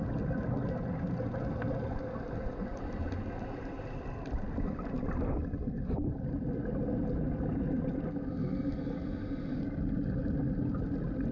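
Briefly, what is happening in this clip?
Boat motor heard underwater.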